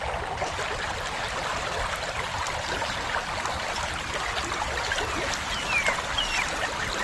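Steady rush of a shallow creek's water flowing, with a few faint high falling chirps about five and a half seconds in.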